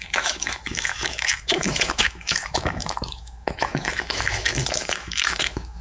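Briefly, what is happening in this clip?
French Bulldog chewing apple: rapid clusters of sharp crunches, broken by short pauses.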